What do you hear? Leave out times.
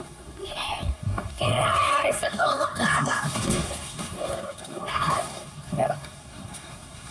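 Children shouting and squealing while bouncing on a backyard trampoline, with scattered dull thuds from the jumps.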